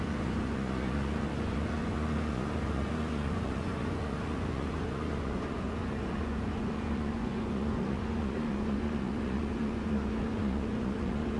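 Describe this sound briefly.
Bayliner 2459 Trophy motorboat's engine running steadily at planing speed, about 26 knots, with the rush of water along the hull.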